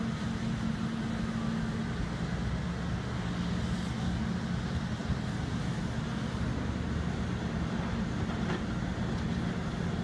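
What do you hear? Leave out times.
Heavy diesel engines of a Terex RH170 hydraulic mining shovel and a Hitachi haul truck running steadily under load.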